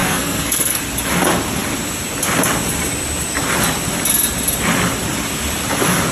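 Automatic carton box-packing machine running: a steady mechanical noise with a short knock repeating a little more than once a second as it cycles.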